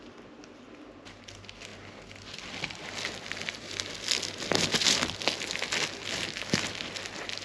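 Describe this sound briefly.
Rustling and crinkling of bedding and a cat toy as a cat paws and pounces at it, in two long stretches with a short lull between.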